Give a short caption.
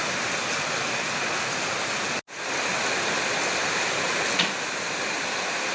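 Steady rain falling on roofs and the street, an even hiss of rain.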